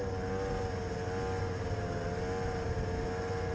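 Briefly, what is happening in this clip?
Snowmobile engine heard close from the rider's seat while riding.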